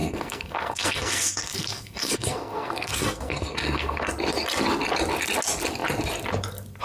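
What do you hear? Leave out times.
Close-miked eating of sauce-coated fried chicken and burger: a dense run of crisp crunching bites and wet chewing.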